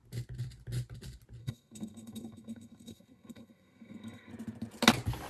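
A pen writing on a paper budget sheet on a table, scratching in short broken strokes, then a single sharp knock about five seconds in.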